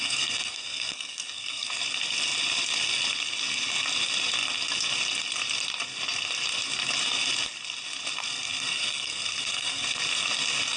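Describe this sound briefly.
Chicken thigh pieces, eggplant and green peppers sizzling and crackling in oil in a frying pan.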